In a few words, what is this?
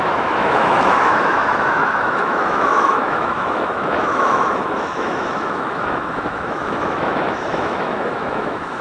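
wind noise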